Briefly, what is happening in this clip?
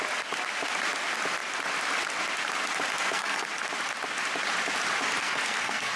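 Large arena crowd applauding.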